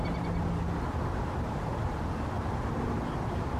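Steady low outdoor rumble, with a short high chirping trill in the first half second.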